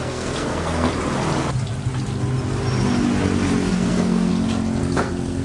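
Water running from a garden hose and splashing over chunks of raw beef in a plastic tub as they are rinsed.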